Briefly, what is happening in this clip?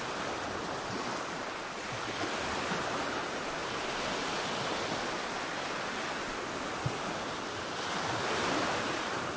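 Relaxation 'black noise' track.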